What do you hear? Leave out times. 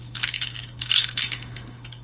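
Clear plastic blister packaging crackling and clicking as a tiny die-cast toy car is pushed out of it by hand.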